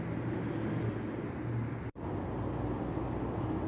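Steady road traffic noise with a low hum underneath. It breaks off completely for an instant about halfway through.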